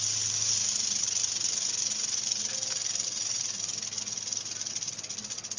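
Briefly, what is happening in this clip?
Mojave rattlesnake rattling its tail.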